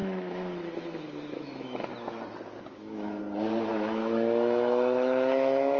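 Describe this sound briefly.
Hill-climb race car's engine under hard acceleration, revs climbing and dropping again and again through gear changes and braking for bends.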